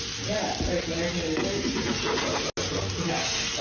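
Banana-and-egg pancake batter sizzling faintly on a hot griddle, with a spatula scraping under the pancakes. The sound cuts out for an instant about two-thirds of the way through.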